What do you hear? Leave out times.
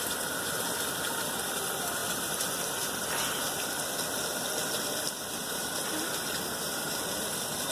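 Propane burner running steadily under a pot of scalding water.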